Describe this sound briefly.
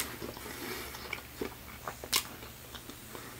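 A person chewing a mouthful of burger with his mouth closed: faint, irregular soft clicks of chewing, a few of them a little louder.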